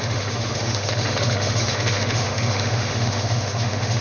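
Chickpea curry gravy simmering in a pot, with a steady soft crackle of small bubbles popping, over a steady low hum.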